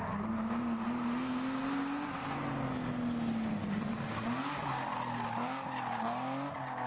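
BMW E30 3 Series rally car's engine revving hard, its pitch rising and falling as the driver accelerates and lifts through a tight slalom, with quicker rises and dips in the second half. Tyres skid on the concrete as the car slides through the turns.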